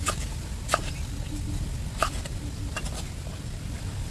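Cleaver chopping pickled greens on a wooden chopping block: a few sharp, scattered knocks about a second apart.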